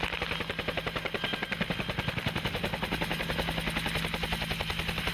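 Bell UH-1 Huey helicopter flying low, its two-blade main rotor beating in a steady rapid thud of about ten beats a second over a steady low hum.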